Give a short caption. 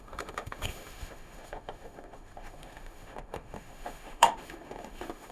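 Plastic side intake panel of a Yamaha FZ-09 being wiggled and pushed into place by hand: scattered rubbing and clicking of plastic against the bodywork.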